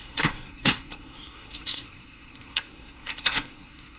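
3D-printed plastic controller-hanger arms being slid and pushed into their mounting blocks: a handful of sharp plastic clicks and clacks, irregularly spaced, most of them in the first two seconds and a softer pair about three and a half seconds in.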